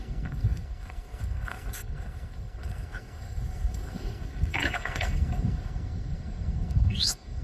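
Wind buffeting the phone's microphone as a steady low rumble, with a few sharp knocks about four and a half seconds in and a short, sharp sound rising steeply in pitch near the end.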